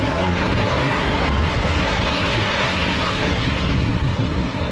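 Small waves breaking and washing up a sandy beach in a steady surf noise, with gusts of wind buffeting the microphone.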